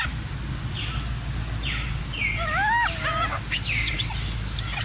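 Baby macaques giving high-pitched cries that bend in pitch. A rising squeal comes right at the start and a louder two-part call about three seconds in, with softer squeaks between, over a steady low rumble.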